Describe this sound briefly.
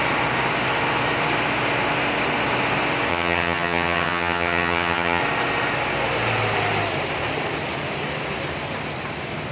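Heavy diesel engine running steadily while concrete is discharged down a mixer chute into a tremie hopper.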